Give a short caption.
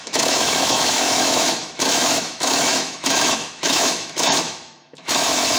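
Pneumatic impact wrench hammering in a series of short bursts with brief pauses.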